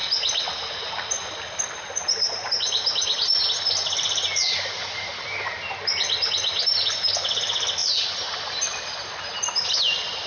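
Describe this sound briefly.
A fountain jet splashing into a pool gives a steady rush of water.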